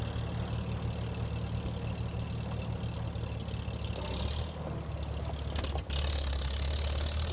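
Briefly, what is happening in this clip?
1951 McCormick-Deering W-4 tractor's four-cylinder engine running at a low idle.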